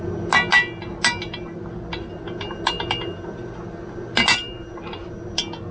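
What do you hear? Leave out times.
Small metal parts of a KitchenAid stand mixer's gearbox clinking and clicking as they are handled and set down: a scatter of light, sharp clicks with a short metallic ring.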